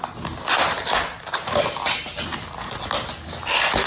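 Cardboard box being opened by hand: a few sharp taps and scrapes from the lid and box, then packaging rustling near the end, with the loudest knock about four seconds in.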